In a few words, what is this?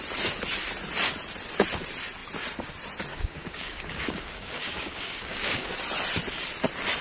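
footsteps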